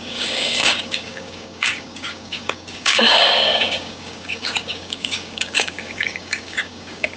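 Small handling noises of a lipstick and its packaging being taken out and opened: a few sharp clicks about one, two and three seconds in, short bursts of crinkly rustling, and softer ticks that die away near the end.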